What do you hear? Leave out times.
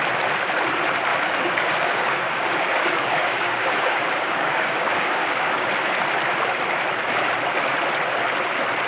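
Shallow stream running over rocks, a steady even rush of water.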